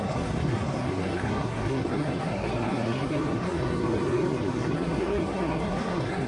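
Plastic injection moulding machine running: a steady hum from its hydraulic pump motor, with a few steady tones over a broad hiss.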